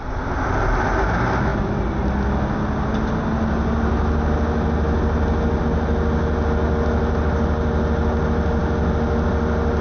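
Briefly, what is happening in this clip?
Large diesel generator set starting.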